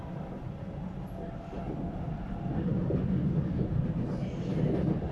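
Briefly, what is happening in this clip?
Cabin noise of an SMRT C751B metro train running at speed: a steady low rumble.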